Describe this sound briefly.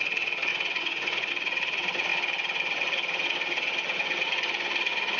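A drill press runs as a spade bit bores through the wall of a metal pipe into the wooden plug jammed inside it, giving a steady, loud grinding whine.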